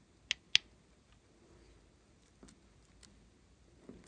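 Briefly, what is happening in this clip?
Plastic beads clicking and tapping as they are handled.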